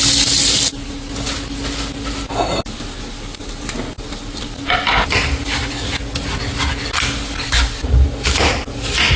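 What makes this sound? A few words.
frying, chopping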